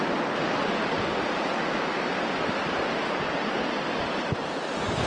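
Surf washing in over a sandy beach: a steady hiss of small breaking waves and foam running up the wet sand.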